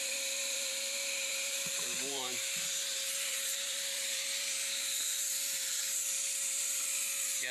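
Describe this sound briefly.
Vacuum motor running loud and steady with a constant high whine, kept on to suck up small hive beetles from an open beehive.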